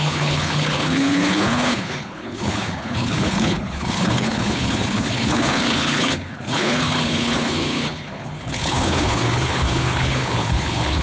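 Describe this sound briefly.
Monster truck engine revving hard, the revs climbing several times and falling away between, with sudden dips in level as it comes off the throttle.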